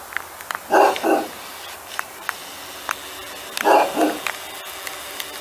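A dog barking: two barks in quick succession about half a second in, and another pair about three and a half seconds in.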